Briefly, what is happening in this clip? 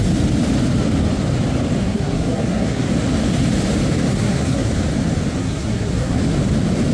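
Rough surf washing and breaking in a steady rush.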